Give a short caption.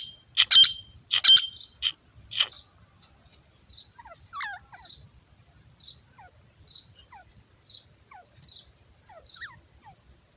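Grey francolin calling.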